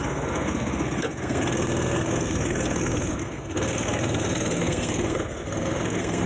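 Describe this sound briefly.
Coleman CT200U-EX mini bike's single-cylinder four-stroke engine running under throttle while being ridden, its note swelling and easing as the throttle is twisted and let off.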